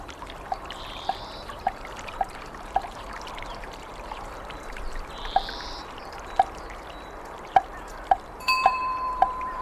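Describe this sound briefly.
Temple ambience of steadily trickling water.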